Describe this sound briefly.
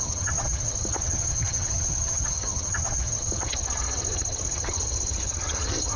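Insects trilling steadily at a high pitch.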